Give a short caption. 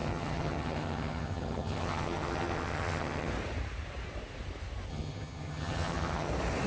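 Small sea waves breaking and washing up and back over a pebble beach.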